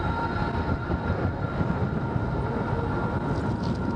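Car driving at speed: steady engine and road rumble, with a thin steady whine over it.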